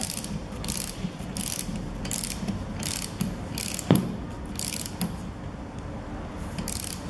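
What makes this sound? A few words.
ratchet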